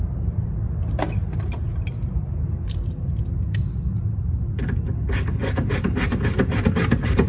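Socket ratchet clicking rapidly as a bolt is run back onto the side-mirror module, after a few scattered small clicks and taps while the tool is picked up. A steady low hum sits underneath.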